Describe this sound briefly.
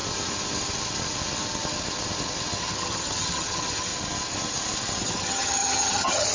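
Ultrasonic cleaner running with its bath: a steady high hiss from the cavitating liquid.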